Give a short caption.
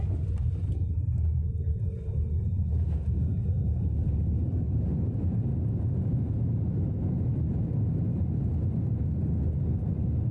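Jet airliner's landing roll heard from inside the cabin.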